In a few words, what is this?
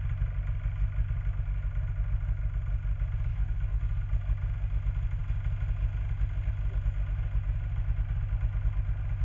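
snowmobile engine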